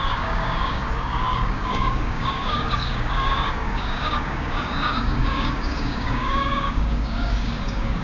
kehmen, ambience and church bell
Nearby the church on a sunday morning. Some hen cackle, a tractor passes by, a man loads some buckets on a wagon and the half past bell of the church.
Kehmen, Umgebung und Kirchenglocke
Neben der Kirche an einem Sonntagmorgen. Einige Hennen gackern, ein Traktor fährt vorbei, ein Mann lädt Eimer auf einen Wagen und die Kirchglocke läutet zur halben Stunde.
Kehmen, ambiance et cloche d'église
A proximité de l’église, un dimanche matin. Des poules caquètent, un tracteur passe, un homme charge des seaux sur un charriot et la cloche de l’église sonne la demie.
Project - Klangraum Our - topographic field recordings, sound objects and social ambiences